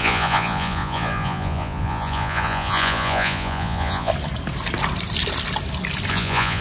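Water pouring and trickling over raw pork trotters as they are rinsed and rubbed by hand, over a steady low hum.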